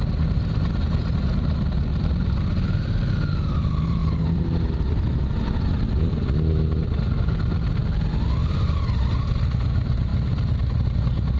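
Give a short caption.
2007 Honda Shadow Aero 750's V-twin engine running under way, with steady road and wind noise, heard from a low mount by the front wheel.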